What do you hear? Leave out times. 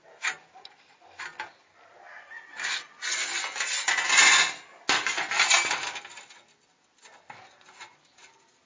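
Hand tin snips cutting thin painted galvanized steel sheet: runs of crunching, scraping cuts with the sheet rattling and clicking between them.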